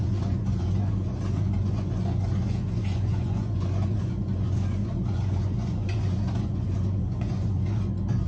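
Steady low electrical hum, with a few faint taps and scrapes from a wire whisk gently stirring a batter in a stainless steel bowl.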